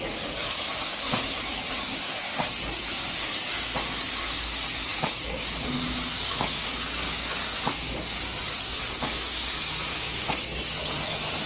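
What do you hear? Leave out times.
Air spray guns of an automatic spray-painting machine hissing steadily as they spray paint onto MDF cabinet doors.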